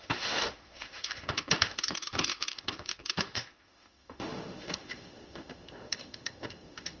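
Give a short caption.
Small metal engine parts clicking and clattering as they are handled and fitted: a Riga 12 moped's crankshaft, connecting rod and piston in its aluminium crankcase.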